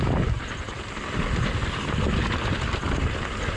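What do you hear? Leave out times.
Mountain bike riding down a rocky singletrack: tyres rumbling and clattering over stones and roots, with wind buffeting the microphone.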